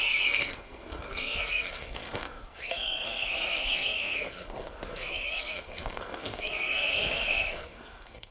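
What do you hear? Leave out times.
Feral hog caught and held by hounds, squealing.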